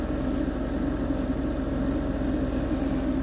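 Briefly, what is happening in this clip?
Steady hum of a spray booth extractor fan and airbrush compressor running, with the hiss of an airbrush spraying paint.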